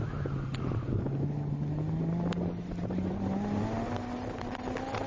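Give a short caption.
Honda S2000's four-cylinder engine heard from inside the open-top cabin on track, with wind noise over the microphone.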